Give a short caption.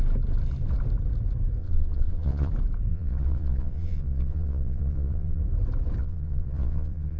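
A vehicle driving on a rough forest road: a steady low engine and road rumble with wind noise, and irregular knocks and rattles as it goes over bumps.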